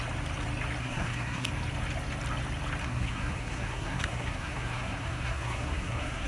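Steady background hum and hiss, with a few faint ticks.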